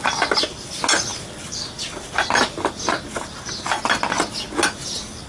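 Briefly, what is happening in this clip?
Irregular metallic clinks and knocks of a socket wrench with a long extension working the kick-start arm bolt on a scooter engine, as the kick arm is being removed.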